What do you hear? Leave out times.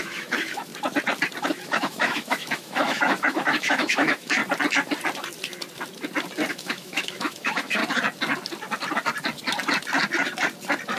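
A flock of mallard ducks quacking and chattering over food, many calls overlapping with no pause.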